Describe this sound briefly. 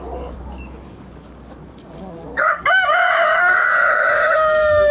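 Roosters crowing.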